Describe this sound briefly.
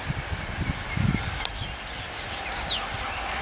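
Trackside outdoor ambience: a steady high insect drone with a few short bird chirps, over a low irregular rumble.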